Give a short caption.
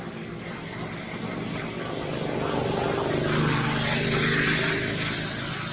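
Engine of a passing motor vehicle, growing louder.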